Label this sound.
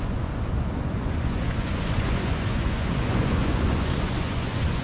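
surf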